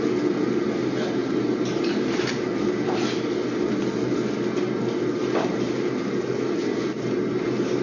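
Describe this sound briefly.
Steady machine hum with several short soft clicks and wet handling noises as gloved hands peel the skin off a raw ganjaemi skate on a plastic cutting board.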